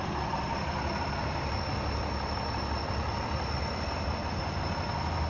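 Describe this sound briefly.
Diesel engine of a Seagrave fire engine idling steadily, a constant low rumble with a faint high-pitched whine over it.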